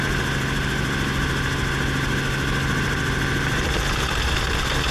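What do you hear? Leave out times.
Helicopter engine and rotor running steadily, heard from inside the cabin with a constant low hum, as the helicopter descends to land.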